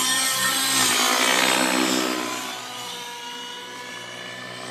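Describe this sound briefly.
Align T-REX 700N RC helicopter's YS 120SR glow-fuel engine with tuned pipe running steadily.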